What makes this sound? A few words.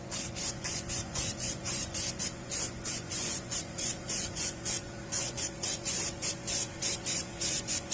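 spray gun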